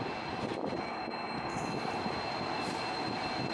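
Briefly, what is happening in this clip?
A WDP4D diesel-electric locomotive (16-cylinder EMD two-stroke engine) running as it hauls a passenger train slowly along the platform, growing steadily louder as it nears.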